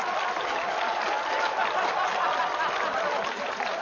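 Studio audience applauding and laughing: dense, steady clapping mixed with laughter, easing off slightly near the end.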